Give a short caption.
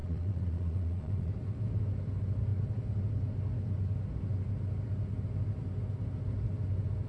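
Steady low drone of a John Deere combine's engine and threshing machinery running under harvesting load, heard from inside the cab.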